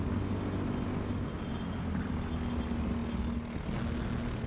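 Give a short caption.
Briggs & Stratton LO206 single-cylinder four-stroke kart engine running at racing speed, a steady drone with only small shifts in pitch.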